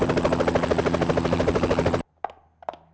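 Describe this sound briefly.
A rapid machine-gun-like rattle over a steady low drone.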